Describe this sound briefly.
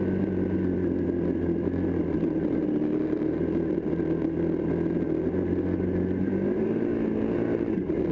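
Benelli TNT 125's single-cylinder four-stroke engine running under way, heard from on the bike.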